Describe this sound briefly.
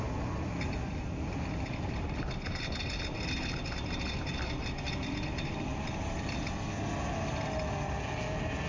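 Four-cylinder engine of a WISSOTA Hornet dirt-track race car heard from inside the car, running hard with its pitch rising and falling again and again as the driver accelerates and lifts, over heavy rumbling road and wind noise.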